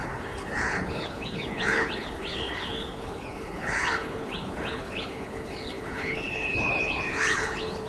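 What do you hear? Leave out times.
Male purple sunbird calling: short sharp chirps and quick runs of twittering notes, repeated throughout. Behind them are harsher calls of other birds and a steady low hum.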